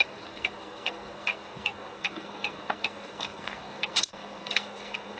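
Steady, even ticking, about two and a half ticks a second, over a faint low hum, with one sharper click about four seconds in.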